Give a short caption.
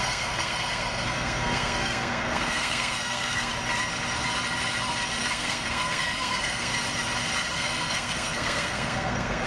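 High-speed jetfoil gas turbines running, a steady high whine over a loud rush of noise. The whine's pitches shift several times.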